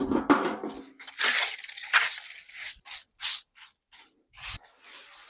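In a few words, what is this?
broom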